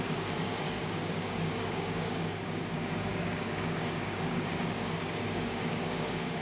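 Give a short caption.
A shoe-finishing machine is switched on.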